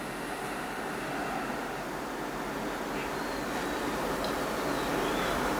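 Steady rushing background noise that slowly grows louder, with a few faint ticks.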